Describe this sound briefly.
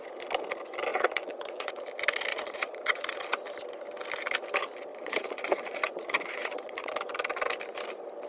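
Utility knife blade slicing through corrugated cardboard: a run of short, irregular scraping strokes as the box is cut.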